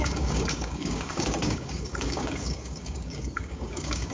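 A vehicle driving slowly along a rough dirt track, heard from inside: a steady low rumble with irregular rattles and knocks as it goes over the bumps.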